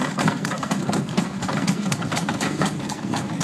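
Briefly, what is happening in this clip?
Horse-drawn cart moving along a paved street: a dense, continuous clatter of clicks and knocks from the wheels, hooves and harness over a steady low hum.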